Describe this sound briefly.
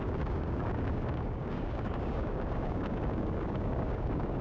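Motorcycle engine running at road speed under loud wind rush over the microphone.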